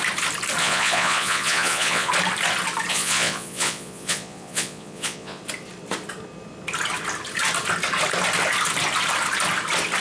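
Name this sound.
kitchen sink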